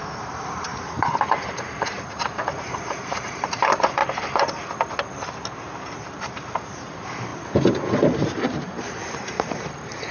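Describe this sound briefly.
Plastic oil filler cap being twisted off and handled on a Ford 4.6 L InTech 32-valve V8's valve cover.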